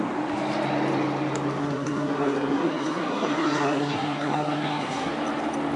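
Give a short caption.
Motor vehicle engines droning.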